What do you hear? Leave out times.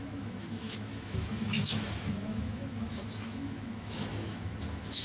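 Sheets of drawing paper rustling and scraping as they are handled, in a few short bursts.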